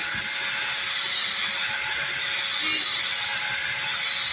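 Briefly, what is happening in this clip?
Handheld angle grinder with an abrasive disc grinding a steel dagger blade: a steady motor whine under a harsh grinding hiss that wavers as the disc is worked along the blade.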